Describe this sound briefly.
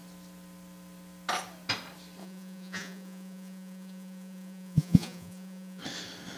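Scattered knocks and bumps from desk microphones and the desk being handled, a few short rustles, over a steady electrical hum from the room's sound system.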